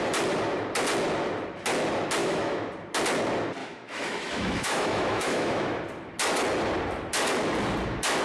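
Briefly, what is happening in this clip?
Close, very loud rifle fire.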